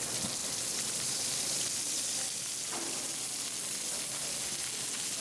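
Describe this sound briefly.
Fish fillets searing in oil on a hot cast-iron griddle: a steady sizzle.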